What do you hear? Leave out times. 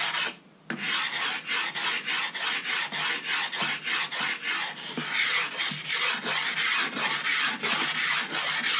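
Silicon carbide sharpening stone scrubbed back and forth on a flat lapping plate in a slurry of loose abrasive grit and water, a continuous gritty scraping. It breaks off a few times for a moment when the stone leaves the plate.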